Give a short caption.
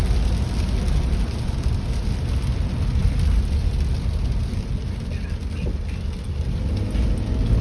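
Steady low rumble of a car's engine and tyres on a wet road, heard from inside the cabin while driving in rain.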